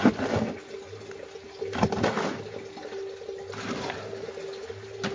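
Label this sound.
water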